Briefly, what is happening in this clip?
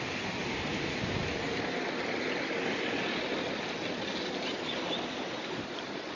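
Small waves breaking and washing up a sandy beach in a continuous surf wash that swells louder a couple of times, with wind buffeting the microphone.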